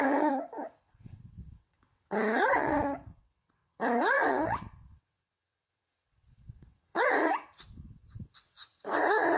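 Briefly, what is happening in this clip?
Dogs 'talking'.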